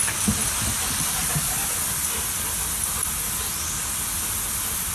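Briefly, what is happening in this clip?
Garden sprinklers spraying with a steady hiss.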